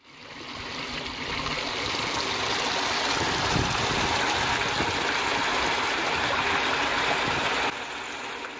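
Water running and trickling steadily in a small stone-edged garden pond. It fades in over the first second and drops quieter near the end.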